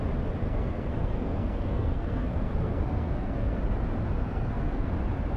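Steady, unbroken rush of a large waterfall in heavy flow, deepest at the low end.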